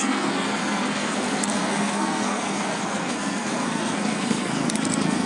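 Steady outdoor hiss and hum of city traffic, with a brief high rush at the very start as the released sun conures flap off close to the phone.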